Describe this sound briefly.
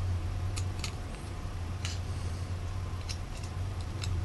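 Irregular small clicks and taps of a small screwdriver and parts against a carbon-fibre drone frame part being handled, about seven in all.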